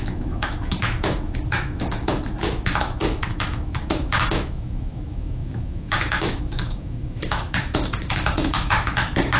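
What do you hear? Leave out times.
Typing on a computer keyboard: quick runs of keystroke clicks.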